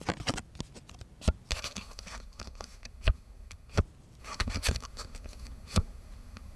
Sound effects > Objects / House appliances
Flicking a playing card, using the Zoom H2 Handy recorder from under a heavy blanket to avoid reverbs. Use it for whatever you want :)